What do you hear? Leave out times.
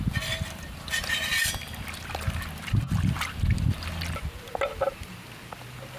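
Water splashing and sloshing in a metal basin as brinjals are washed by hand, with a few dull thumps.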